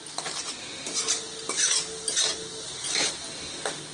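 Metal spoon stirring jaggery as it boils in water in a black wok (kadai): irregular scrapes and clinks against the pan, roughly one every half second to a second.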